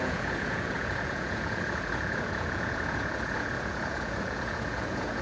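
Heavy road traffic: the engines of trucks and a coach running and idling as they move off slowly through a junction, a steady rumble with no sudden events.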